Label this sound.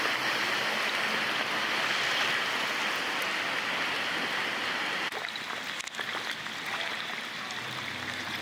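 rain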